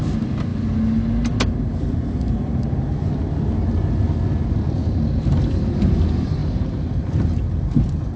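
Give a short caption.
Car driving slowly, heard from inside the cabin: a steady low rumble of engine and tyres, broken by a few sharp knocks.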